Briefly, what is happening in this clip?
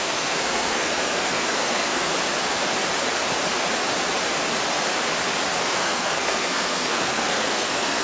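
Steady rush of a mountain stream running through a rocky gorge.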